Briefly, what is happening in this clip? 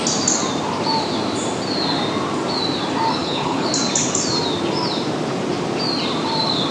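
Outdoor nature ambience of many small birds chirping, short high calls repeating throughout, with a few lower warbling calls, over a steady background hiss.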